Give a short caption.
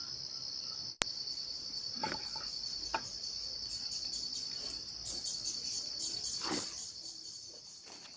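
Insects trilling in a steady, high-pitched chorus.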